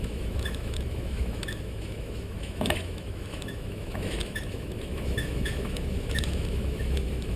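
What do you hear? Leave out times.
A 4x4's engine runs at a low, steady crawl, with scattered clicks and knocks from the tyres and body working over rocky ground.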